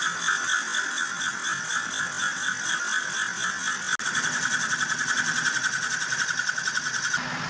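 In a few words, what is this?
lathe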